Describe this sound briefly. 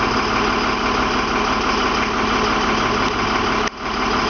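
Mobile crane's engine running steadily.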